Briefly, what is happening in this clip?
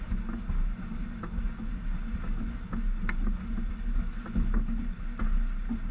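Water rushing along a Stiletto 27 catamaran's hull under sail at about nine knots, with wind buffeting the microphone as a steady low rumble.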